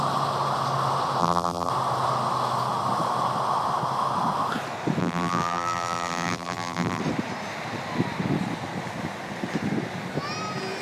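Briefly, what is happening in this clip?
Amusement-park swing ride in operation.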